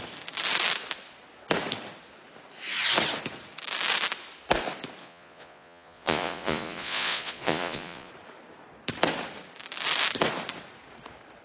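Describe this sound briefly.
Fireworks display.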